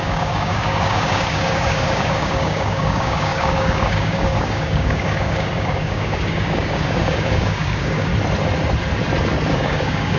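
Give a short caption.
Steady wind noise on the microphone with water hissing and splashing around a small motorboat under way.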